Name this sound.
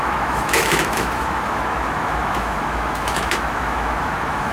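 handling noise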